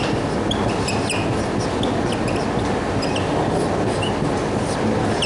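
Marker squeaking on a whiteboard in many short, high squeaks as the writing strokes are made, over faint room hum.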